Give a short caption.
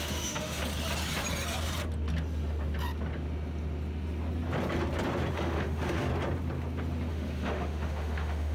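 Volvo EC210B LC crawler excavator's diesel engine running steadily while its bucket digs and scrapes into broken rock.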